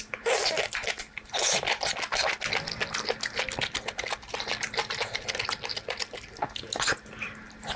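Close-miked eating sounds: a person biting and chewing food, with crunching and wet mouth clicks coming irregularly throughout.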